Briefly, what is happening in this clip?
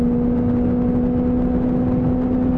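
Benelli TNT 600i motorcycle's inline-four engine running at a steady cruise, its pitch climbing slowly as the bike gains speed, over a rush of wind and road noise.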